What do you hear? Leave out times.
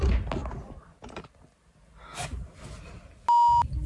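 Handling noise from a phone or camera being adjusted up close: a run of knocks, clicks and rubbing thuds.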